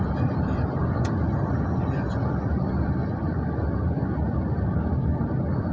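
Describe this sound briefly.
Steady road and engine noise from inside a moving car, an even, unbroken sound that holds the same level throughout.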